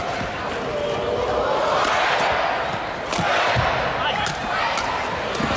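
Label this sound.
badminton rally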